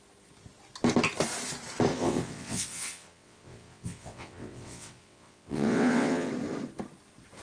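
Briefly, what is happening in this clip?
Large LEGO UCS Slave I brick model being handled.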